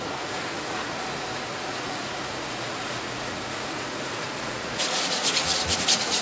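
Large calligraphy brush loaded with sumi ink rubbing across paper, soft at first; about four and a half seconds in it breaks into a quick run of scratchy scrubbing strokes, several a second.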